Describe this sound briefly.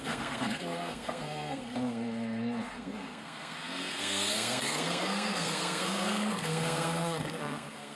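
Škoda Fabia rally car's engine revving hard, its pitch climbing and dropping again and again through gear changes and throttle lifts.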